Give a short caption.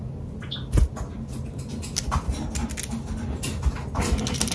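White Java sparrow pecking and nibbling at a crisp cream-filled rolled wafer held in the fingers: an irregular run of small crunchy clicks.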